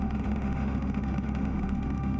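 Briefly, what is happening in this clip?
Electric motor and propeller of a HobbyZone Super Cub RC plane whining steadily as the plane rolls on asphalt, over a heavy low rumble.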